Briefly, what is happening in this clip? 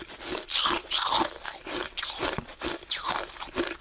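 A person chewing frosty, soft-frozen ice: a dense run of small, crisp crunches.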